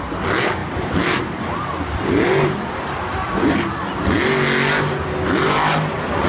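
Monster truck supercharged V8 engines revving hard in repeated surges, the pitch swinging up and down several times as the trucks accelerate and jump.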